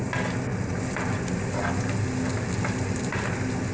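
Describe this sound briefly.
Chopped garlic frying in hot oil in a steel pan.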